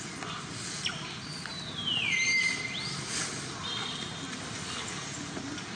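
A monkey gives one high-pitched cry about two seconds in that falls in pitch and then holds level for about half a second, over a steady low background noise with a few faint short high calls.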